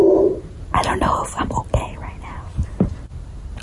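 A young woman speaking quietly, close to the microphone, half-whispering a few words.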